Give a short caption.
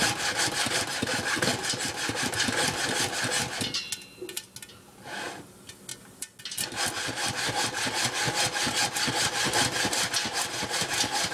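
Lidded metal pot of stovetop popcorn being shaken back and forth over the burner, a loud rasping scrape of metal on the grate with the kernels and oil inside. It goes in long spells.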